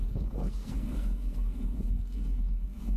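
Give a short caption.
A mountain bike rattling and knocking as it rides downhill over rough trail, with wind buffeting the microphone. It makes a loud, steady low rumble with many small irregular knocks through it.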